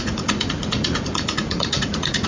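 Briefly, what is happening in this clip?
Typing on a computer keyboard: runs of keystrokes broken by short pauses.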